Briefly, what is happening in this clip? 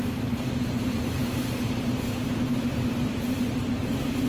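Seoul Subway Line 7 train running through the station area, heard from behind closed platform screen doors.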